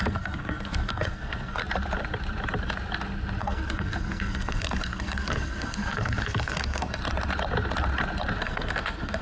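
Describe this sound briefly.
Steady rain in a thunderstorm: many close drops tick and patter irregularly against nearby surfaces, over a steady low rumble.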